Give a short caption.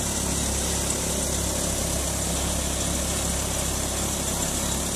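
Tractor-driven threshing machine running steadily while mustard stalks are fed into it by hand: an even mechanical drone from the tractor's engine and the thresher's drum.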